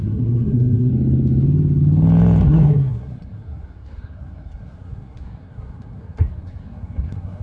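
Ram 1500 pickup's engine revving under load, its pitch climbing for about three and a half seconds before it cuts off suddenly to a low, steady rumble. A single sharp knock comes near the end.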